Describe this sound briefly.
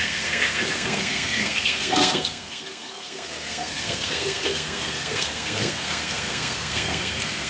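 Water spinach stir-frying in a metal pot: a steady sizzle, with the metal spatula clicking and scraping against the pot as the greens are tossed.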